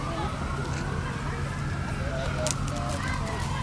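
A siren wailing, its pitch rising slowly through the first half and falling back by the end, over a low steady engine hum.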